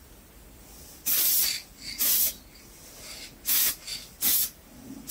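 Aerosol can of spray varnish hissing in five short, light bursts, the first about one and a half seconds in, as a sealing top coat is dusted onto an antler.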